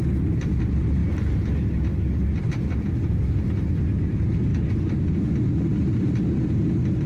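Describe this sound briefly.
Boeing 767 jet's landing rollout heard from inside the cabin: a loud, steady rumble of engines and wheels on the runway.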